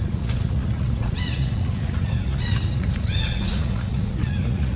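A series of short, high chirping animal calls, several in quick succession, over a steady low rumble.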